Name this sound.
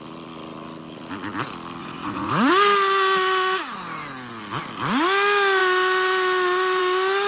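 chainsaw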